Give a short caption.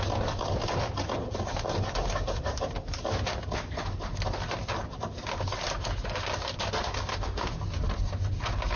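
Glossy magazine paper rustling and crinkling under a hand and a playing kitten's scrabbling paws and claws: a fast, irregular run of scratches and clicks, over a steady low hum.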